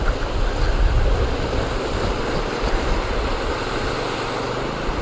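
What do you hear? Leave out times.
Fast-flowing stream water rushing and churning around a motorcycle as it fords the deep current, with the bike's engine running underneath.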